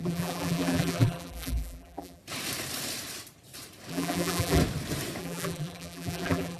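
Plastic wrapping rustling and crinkling and cardboard scraping as a plastic-wrapped stroller is pulled out of its cardboard box, with a few knocks of the frame against the box.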